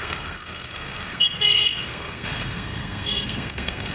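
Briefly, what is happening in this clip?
Electric arc (stick) welder crackling and sizzling as it lays a bead on a motorcycle's steel side-stand bracket.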